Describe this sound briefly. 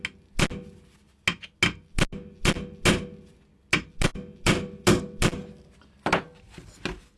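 A hammer striking a punch to drive out the roll pins holding a rifle's gas block on the barrel: about twenty sharp metallic blows at an uneven pace, some in quick pairs, each ringing briefly.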